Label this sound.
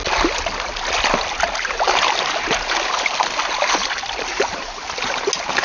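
water splashing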